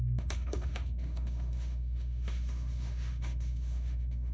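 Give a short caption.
Cardboard box flaps and soft paper wrapping being handled as a camera lens is unpacked.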